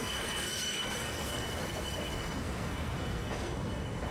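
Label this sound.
train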